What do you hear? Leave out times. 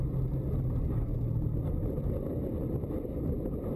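Car engine running with tyre and road noise on a snow-covered road, heard from inside the cabin.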